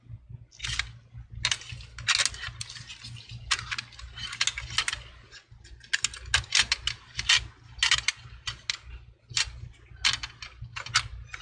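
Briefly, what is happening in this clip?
Irregular light clicks and taps of small parts being handled: a MacBook Pro logic board and fan assembly being shifted and pressed into its aluminium case.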